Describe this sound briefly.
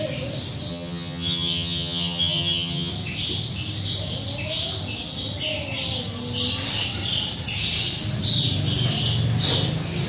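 Small birds chirping continuously in the background over a steady low hum.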